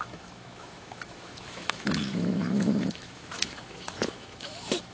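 A pet's short low growl, about a second long, starting about two seconds in, with a few faint clicks around it.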